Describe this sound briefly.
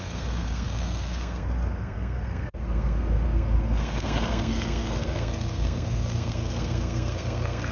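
Morning glory stick fireworks burning with a steady fizzing hiss of spraying sparks, over a low steady rumble.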